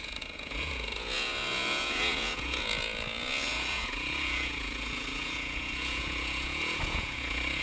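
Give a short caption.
Dirt bike engine running as the bike is ridden along a rough trail, its pitch rising and falling with the throttle.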